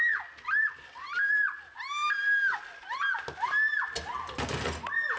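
Wheelbarrow squeaking over and over as it is pushed, about two high squeaks a second at much the same pitch. A short clatter comes near the end.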